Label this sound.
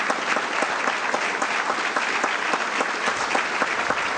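applause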